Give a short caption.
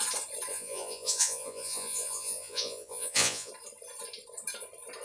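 Pots and utensils clinking and knocking at a kitchen sink while a pan is washed and wiped by hand.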